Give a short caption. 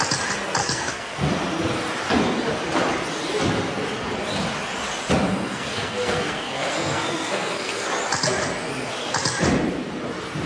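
Electric RC 2WD buggies running on a carpet track: a high-pitched whine comes and goes as they pass, over steady tyre and drivetrain noise, with several sharp thuds from the cars landing or hitting the track.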